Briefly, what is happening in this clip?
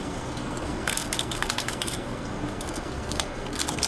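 A long fish knife cutting through a large yellowtail's flesh and along its backbone, with irregular scrapes and clicks of the blade and the fish on a plastic cutting board. A steady low hum runs underneath.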